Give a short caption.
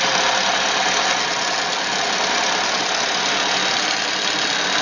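Homemade CNC milling machine running a programmed arc cut.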